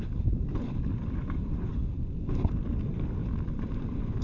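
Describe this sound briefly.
Mountain bike ridden fast over a dirt singletrack: a steady low rumble of wind on the microphone and tyres on dirt, with the bike clattering in scattered clicks and knocks over bumps.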